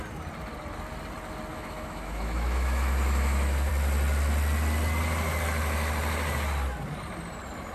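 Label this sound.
wheel loader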